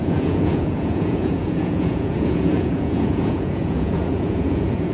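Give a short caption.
New York City subway B train running at speed across a steel truss bridge, heard from inside the car. Wheels run steadily on the rails, with a few sharp clicks from the track.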